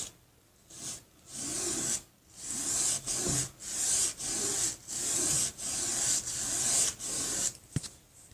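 Paintbrush bristles scrubbing back and forth on stretched canvas, a scratchy rubbing stroke about every half second.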